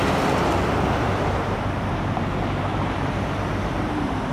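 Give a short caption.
Steady highway traffic: cars and trucks passing close by at speed, tyre and engine noise swelling and fading as each one goes by, over a low engine hum.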